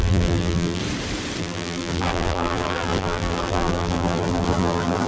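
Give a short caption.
Thunderstorm.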